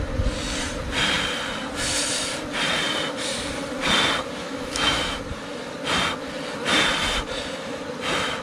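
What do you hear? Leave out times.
Honey bees buzzing steadily at their nest in the ground while the comb is being pulled out.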